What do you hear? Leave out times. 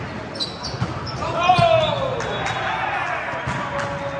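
Indoor volleyball play in a large, echoing gym: the ball is struck and hits the floor again and again, shoes squeak on the court, and players shout and call out.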